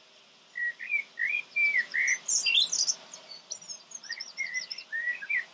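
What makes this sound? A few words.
bird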